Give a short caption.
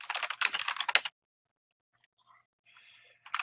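Computer keyboard typing in quick runs of keystrokes.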